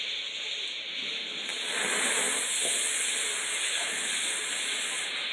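A firework fountain hissing as it sprays green sparks. The hiss starts with a faint pop about one and a half seconds in and cuts off shortly before the end.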